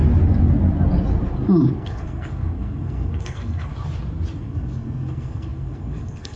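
Close-miked chewing and soft wet mouth clicks of someone eating a taco, with a short hummed 'mm' falling in pitch about two seconds in.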